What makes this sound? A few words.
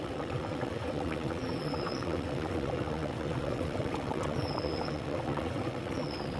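simmering curry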